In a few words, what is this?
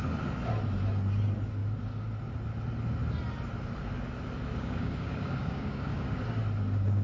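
bus engine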